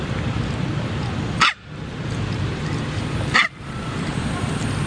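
Two short, sharp animal barks about two seconds apart, over a steady low rumble.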